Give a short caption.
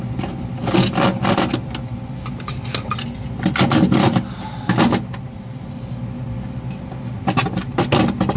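Hands handling the wiring and terminals of an HVAC unit's contactor.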